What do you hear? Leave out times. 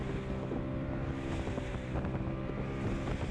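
Small fishing boat's outboard motor running steadily at speed, with the hull slapping through choppy waves, spray, and wind buffeting the microphone.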